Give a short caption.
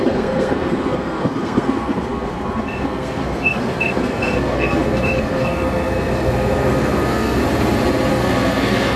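Metra push-pull commuter train approaching and running along the platform, cab car leading and locomotive pushing at the rear.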